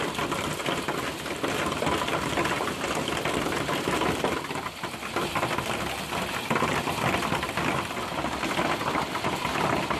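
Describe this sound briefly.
Heavy hail pelting down: a dense, continuous clatter of large hailstones striking the roof overhead and the ground.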